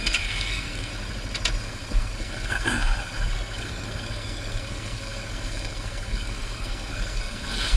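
Yamaha TW200's single-cylinder four-stroke engine running low and steady at slow speed, with a few sharp rattles and clicks from the bike over the rock.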